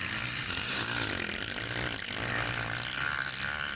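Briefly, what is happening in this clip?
Motocross bikes running on a dirt track, their engines revving up and down as the riders work the throttle and shift, the pitch repeatedly rising and falling. Louder stretches come and go as bikes pass nearer.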